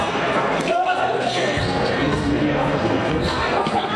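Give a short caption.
A basketball being dribbled on a hardwood gym floor, with repeated short bounces, and players' sneakers squeaking on the court. Spectators talk throughout.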